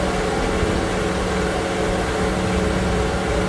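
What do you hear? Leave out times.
Steady mechanical hum with hiss and a few faint constant tones: room background drone, unchanging throughout.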